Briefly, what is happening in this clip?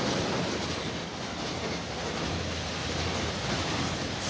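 Long freight train of tank wagons passing close by.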